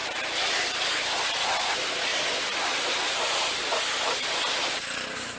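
Power washer spraying water in a steady hiss, wetting down the truck before cleaning. Near the end the spray drops away for about half a second, then comes back with a sudden burst.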